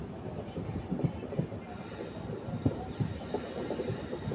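Passenger express train running, heard from aboard: irregular knocking of the wheels over the rails throughout. About halfway through, a steady high-pitched wheel squeal sets in and holds.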